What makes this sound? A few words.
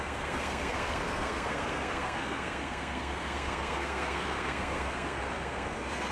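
ship engine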